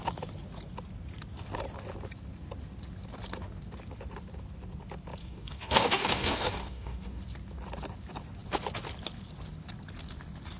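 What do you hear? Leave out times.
Hands rummaging in wet mud and dead leaves, with scattered rustles and small knocks.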